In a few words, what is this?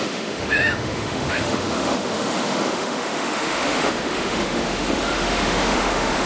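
ocean waves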